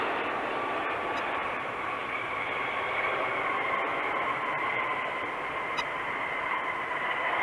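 Jet engines of a landing Boeing 757 freighter during touchdown and rollout: a steady rush of noise carrying a whine at two pitches that sinks slightly.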